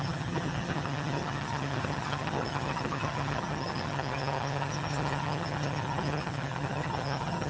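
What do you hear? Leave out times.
Komatsu crawler bulldozer's diesel engine running steadily under load while its blade pushes crushed gravel, with the crunch and crackle of stone and the clatter of the tracks.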